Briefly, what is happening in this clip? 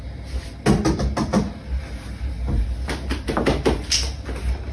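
Two clusters of light knocks and clicks.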